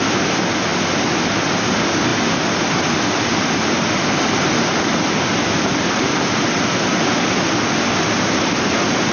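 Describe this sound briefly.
Debris flow of mud, gravel and stones from moraine deposits moving down a gully: a loud, steady rushing noise with no single rock impacts standing out.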